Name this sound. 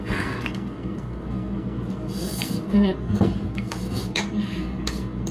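cutlery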